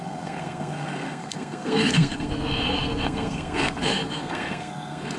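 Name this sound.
engine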